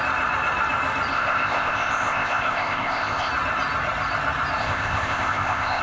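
Large-scale model freight train rolling past on garden railway track: a steady rolling hiss of wheels on rail, with a few faint high squeaks.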